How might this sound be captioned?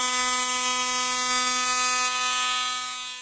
A short recording of an electric toothbrush.